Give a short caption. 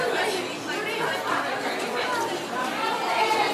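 Classroom chatter: many voices talking over one another at once in a large, echoing room.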